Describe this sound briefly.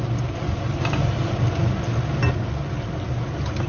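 Stovetop cooking: a steady low hum.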